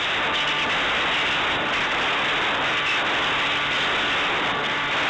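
Wind rushing over the microphone of a FlyCamOne 2 onboard camera on a Maxi Swift flying-wing model in flight. It is a steady, loud rush of noise with a faint steady hum underneath.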